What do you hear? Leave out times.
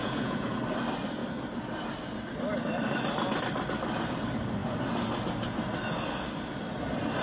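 Double-stack intermodal freight train rolling past.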